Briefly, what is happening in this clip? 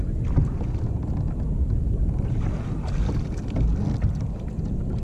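Wind rumbling on the microphone.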